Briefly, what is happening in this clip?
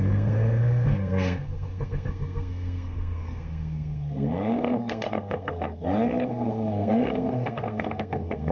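Seat Leon Cupra 300's turbocharged 2.0-litre four-cylinder on a Milltek Sport exhaust, accelerating hard several times. The engine note climbs and drops back at each gear change.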